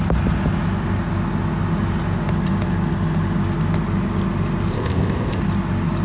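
A steady low mechanical hum with a fast pulsing beat, broken by one sharp knock about a third of a second in. Faint short high chirps come every second or two.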